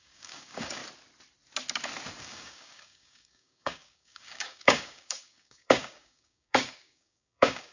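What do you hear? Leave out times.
Rustling through dry leaves and undergrowth.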